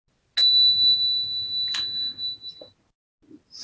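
Small meditation bell struck twice, about a second and a half apart, each strike ringing with one clear high tone that fades away within a second or so: the signal ending a period of silent meditation.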